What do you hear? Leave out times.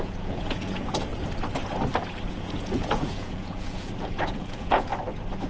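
Boat running across open water, a heavy steady rumble with wind rushing on the microphone.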